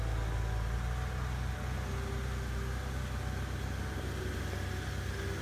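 A vehicle engine running with a low, steady rumble.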